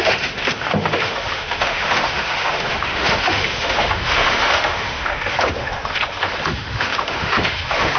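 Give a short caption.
Water rushing and splashing along a one-person outrigger canoe under way, with the single-bladed paddle catching and pulling through the water in irregular strokes.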